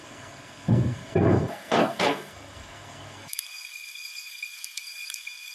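Four heavy knocks in quick succession, about a second and a half in all. After them, a few light clicks of wooden blocks being set down on a tabletop.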